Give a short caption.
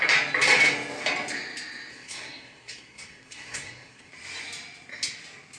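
Glass baking dish clattering and scraping on a metal oven rack as it is slid into the oven.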